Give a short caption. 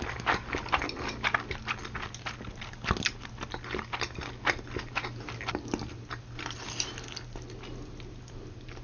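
Close-miked eating sounds of two people slurping and chewing stir-fried Samyang spicy chicken ramen noodles: a dense run of wet smacks and mouth clicks.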